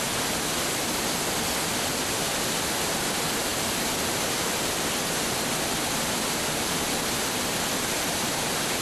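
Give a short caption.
Small waterfall spilling down a rock face into a shallow rocky pool: a steady, even rush of falling water, hissy rather than deep.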